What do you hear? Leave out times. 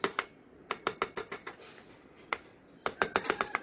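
Wood carving chisel driven into a softwood board by quick taps of the hand on its handle.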